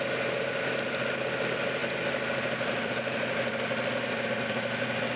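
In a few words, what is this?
car engine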